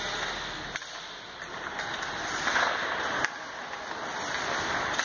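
Ice hockey play in an indoor rink: a steady hiss of skates on the ice with rink echo, and sharp cracks of stick on puck, the clearest about half a second in and about three seconds in.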